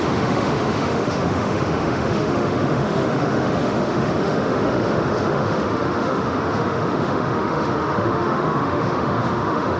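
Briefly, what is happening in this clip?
Steady rush of stream water flowing over rocks, continuous and even at a fairly loud level.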